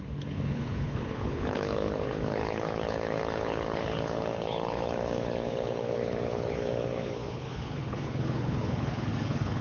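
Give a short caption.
Steady rushing wind and road noise from riding a bicycle, with small motorcycle engines passing.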